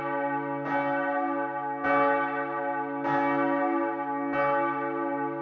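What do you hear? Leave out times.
Swinging church bells of the Freudenstadt Stadtkirche ringing together, several bells from its seven-bell peal.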